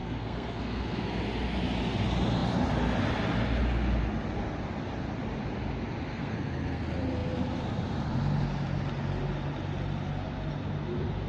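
Urban road traffic: a steady rumble of engines and tyres, swelling as a vehicle passes about two to four seconds in.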